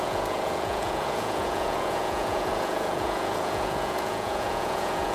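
WAKITA HPG2300is inverter generator's four-stroke engine running at a steady, unchanging speed with its economy switch turned on: the engine does not throttle down, so the economy mode is not responding.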